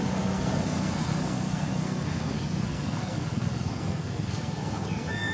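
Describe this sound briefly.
Steady outdoor background of road traffic.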